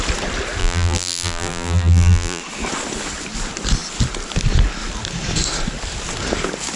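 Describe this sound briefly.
Wind buffeting the microphone in uneven gusts, over the faint running of a small, shallow stream, with a few scattered clicks.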